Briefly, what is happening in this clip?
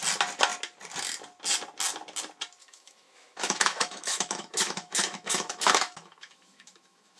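7 mm socket ratchet clicking in quick runs as it backs out small screws: two spells of rapid clicking.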